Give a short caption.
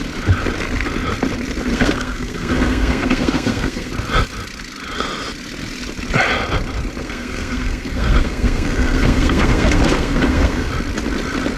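Full-suspension mountain bike (2021 Giant Trance X 29 3) riding down a rocky dirt trail: tyres rolling over dirt and rock under a steady hum, with repeated knocks and rattles from the bike as it hits rocks and roots.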